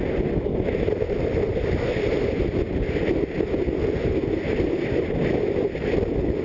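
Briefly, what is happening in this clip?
Loud, steady rumble of wind rushing over an action camera's microphone as the skier runs downhill at speed.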